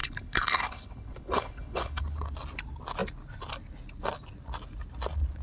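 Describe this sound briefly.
Close-miked biting and chewing of grilled duck, with crisp crunches and wet mouth clicks over a soft rhythmic thud of the chewing.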